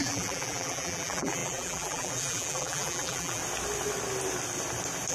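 Urad dal vadas deep-frying in hot oil, a steady sizzle with scattered small pops. One sharp tick about a second in.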